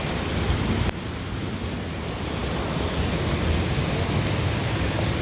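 Heavy rain pouring steadily. About half a second in it cuts abruptly to a duller, slightly quieter rush of rain.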